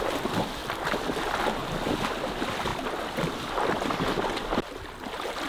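Water splashing and sloshing with a crackling rush of noise, as from wading through a shallow river. It gets a little quieter about four and a half seconds in.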